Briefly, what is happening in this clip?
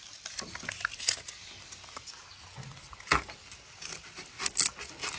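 Kinder Joy egg's plastic capsule being handled and worked open: scattered small plastic clicks and taps.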